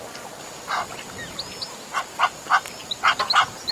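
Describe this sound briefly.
A water bird giving a series of short, harsh calls.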